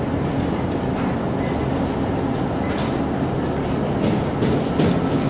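Steady background hum with a few faint, brief scrapes of a knife slicing fat from a raw beef brisket on a plastic cutting board.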